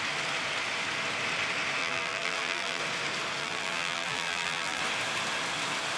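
O-gauge model trains rolling on three-rail track: a steady rolling hiss with a faint steady hum underneath.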